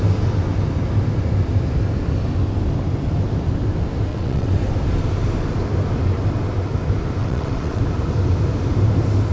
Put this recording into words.
In the hills of rock tunnel inside, sound of the waves, Zoom H6 +Rode NT4